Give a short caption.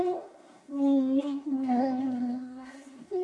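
A young boy singing into a toy microphone, holding long drawn-out notes.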